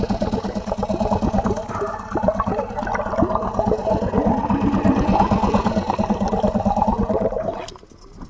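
Yamaha 3AMHS single-cylinder two-stroke outboard running steadily under way, heard muffled through the water with its propeller churning. About eight seconds in the engine sound drops away abruptly, leaving low water slaps and sloshing against the camera.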